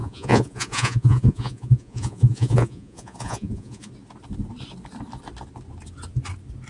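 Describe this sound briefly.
Plastic housing of a cordless drill battery pack being handled and fitted together by hand.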